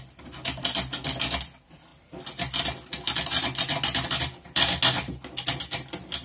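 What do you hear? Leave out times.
A hand tool scraping and cutting at a subwoofer driver, metal rasping against the steel basket and the cone's edge in irregular strokes as the cone is worked free.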